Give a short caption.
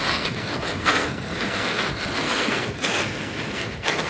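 Puppies tussling over a thin plastic bag.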